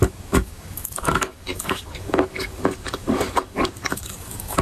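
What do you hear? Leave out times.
Close-up crunching of a piece of chalk coated in dark paste as it is bitten and chewed: many sharp, irregular crunches in quick succession.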